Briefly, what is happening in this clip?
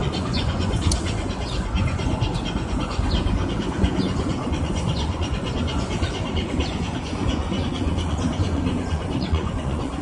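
Steady low rumble of the marine diesel engines of a departing cargo ship and its tugboat.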